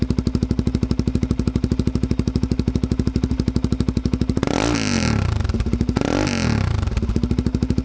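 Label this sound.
motorcycle engine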